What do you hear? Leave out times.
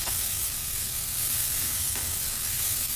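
Sliced onions and meat sizzling in a hot iron wok while a wooden spatula stirs and scrapes, with frequent short knocks of the spatula against the pan.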